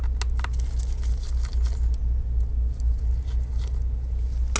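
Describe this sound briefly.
Small metal parts and a screwdriver handled on an opened laptop: scattered light clicks and clinks.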